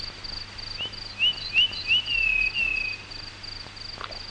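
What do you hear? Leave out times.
Nature sounds of birds and insects.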